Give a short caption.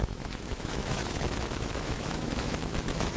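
Mitsubishi Lancer Evo II rally car's turbocharged four-cylinder engine driven hard on a gravel stage, heard inside the cabin, its note climbing and dropping as it goes through the gears. Gravel and road noise hiss throughout, with occasional sharp knocks from stones striking the car.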